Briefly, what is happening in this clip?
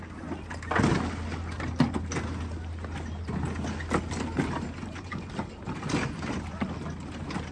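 Theme-park ride vehicle running, heard from on board: a steady low hum under frequent irregular clacks, knocks and squeals.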